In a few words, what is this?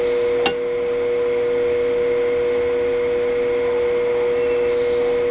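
incubator fan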